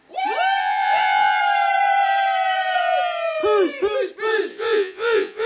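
A few people cheering with one long drawn-out call as the birthday candles go out. Nearly three and a half seconds in it turns into a rhythmic chant of short repeated shouts, about two a second.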